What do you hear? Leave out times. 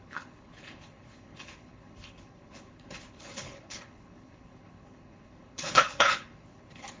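Scattered light clicks and knocks of kitchen items being handled.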